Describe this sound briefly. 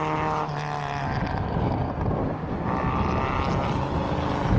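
Historic race cars passing one after another on a circuit at racing speed, their engines revving hard and rising in steps as they shift up through the gears.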